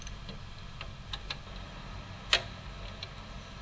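Light, scattered clicks of plastic and metal parts being handled in a car's engine bay, with one sharper click about two and a half seconds in and another at the very end. The engine is not running.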